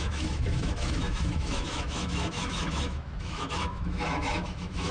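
A long-handled wire grill brush scrubbing the cooking grate of an Akorn kamado grill in quick back-and-forth strokes, a steady scratchy rasping.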